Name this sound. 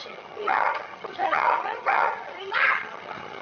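children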